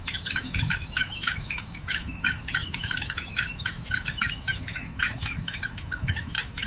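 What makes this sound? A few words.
bird chicks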